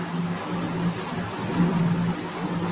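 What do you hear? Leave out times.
A steady mechanical hum over a hiss, wavering slightly in level but never stopping.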